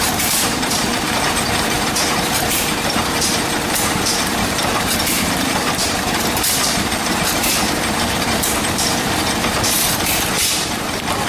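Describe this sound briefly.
Antique single-cylinder stationary gas engines, a Jaeger Machine Co. engine and a John Deere among them, running together.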